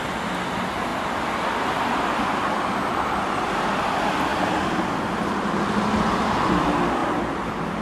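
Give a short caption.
City street traffic: cars driving past, a steady hum of engines and tyres that swells and eases as vehicles go by.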